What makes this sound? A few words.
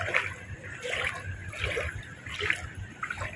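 water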